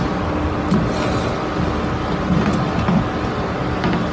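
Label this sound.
plastic board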